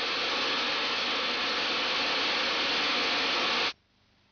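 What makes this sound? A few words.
noise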